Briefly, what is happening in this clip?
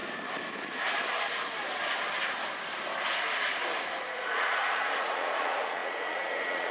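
Jet engines of a British Airways Airbus A320-family airliner at takeoff thrust: a steady rushing roar with a thin whine.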